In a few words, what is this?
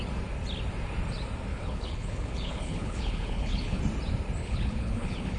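bird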